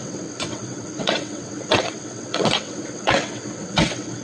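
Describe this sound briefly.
A long-handled hoe chopping into loose dirt in sharp, separate strikes.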